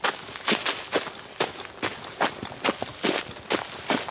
walking fast inside a forest